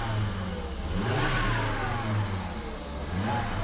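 Volvo car engine being blipped on the throttle, the revs rising and falling about three times. The engine had just stalled when throttle was given and now revs eagerly.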